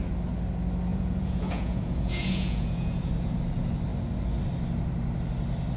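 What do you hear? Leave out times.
Heavy diesel engines of a truck and a truck crane idling steadily.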